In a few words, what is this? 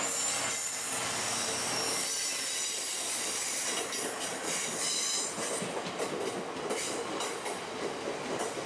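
freight train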